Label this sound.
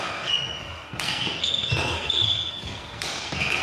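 badminton rally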